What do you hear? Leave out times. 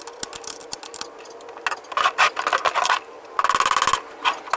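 Hand tools and metal engine parts clicking and scraping against a Volkswagen 1600 engine case as it is taken apart. Light scattered clicks come first.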